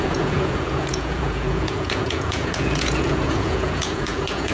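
Roasted multani mitti (fuller's earth) clay slabs clicking and cracking as they are handled and worked with a hammer to split off layers. From about halfway there are a dozen or more short, sharp, irregular clicks.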